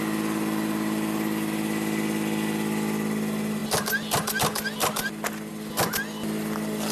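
A motor running with a steady, even hum. About halfway through come several sharp knocks from shingle roofing work.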